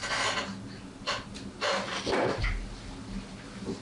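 Handling sounds as a stethoscope is moved from the chest to the side of the neck: a soft rustle, then light clicks and a sharper knock a little past two seconds in, with a brief low thud just after.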